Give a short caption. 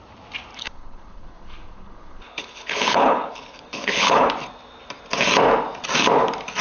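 Wide-bladed cleaver slicing onion on a wooden cutting board: a long series of separate drawn, scraping cuts.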